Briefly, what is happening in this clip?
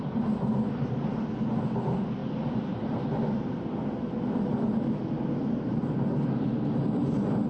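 Running noise heard inside the cabin of a Toei 12-600 series linear-motor subway train travelling between stations: a loud, steady rumble and hiss of wheels on rail, with a few faint steady hums underneath.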